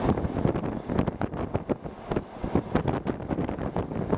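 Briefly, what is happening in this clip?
Electric commuter train running at speed, heard from its window, with wind gusting hard on the microphone.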